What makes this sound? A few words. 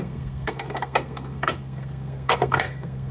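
hand tool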